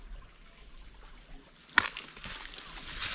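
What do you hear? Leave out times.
Footsteps crunching irregularly on a loose gravel and rock trail, with scattered clicks and scuffs.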